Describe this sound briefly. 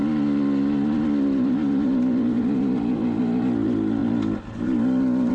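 Dirt bike engine running hard, its pitch rising and falling with the throttle.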